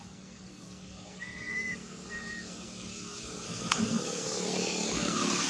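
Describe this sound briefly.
A motor vehicle passes by.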